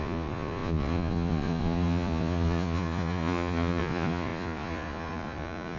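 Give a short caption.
Rubbish truck's diesel engine running.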